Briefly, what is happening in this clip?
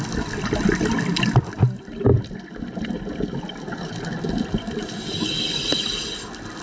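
Scuba diver breathing through a regulator underwater.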